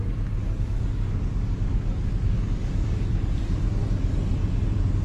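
A steady engine-like hum with a broad hiss over it, unchanging throughout.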